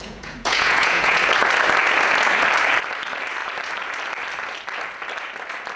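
Audience applauding, breaking out suddenly about half a second in; it drops in level about two and a half seconds in and carries on.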